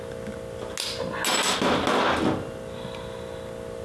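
A sharp metallic click, then about a second of clinking and clattering: pliers pulling the cut aluminum diaphragm retaining ring off a motorcycle carburetor slide and being set down on a metal workbench.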